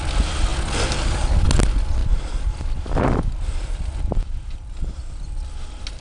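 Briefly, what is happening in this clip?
Bicycle jolting over a rough, broken tarmac path: constant rattling and knocking from the bike and its mounted camera, with wind rumble on the microphone. A single sharp knock.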